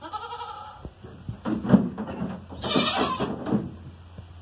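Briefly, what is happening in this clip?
Goats bleating.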